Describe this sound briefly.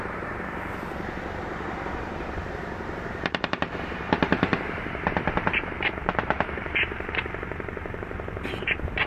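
Machine-gun fire from a helicopter-mounted gun, heard from far off.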